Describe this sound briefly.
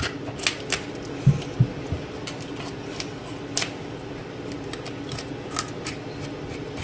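Knife blade scraping the scales off a whole fish.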